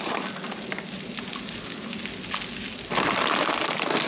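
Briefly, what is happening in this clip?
Shredded hash browns sizzling as they go into melted butter on a hot Blackstone flat-top griddle, with the plastic bag crinkling as they are shaken out.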